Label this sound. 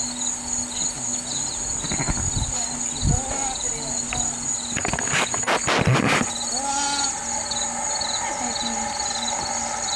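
sheep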